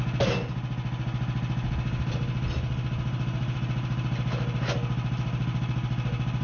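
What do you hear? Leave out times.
Woodland Mills HM130max portable bandsaw mill: its gas engine running steadily under load while the band blade is pushed through a log, with a few brief sharp clicks. The blade is an old, partly dull one, the kind that leaves wavy cuts.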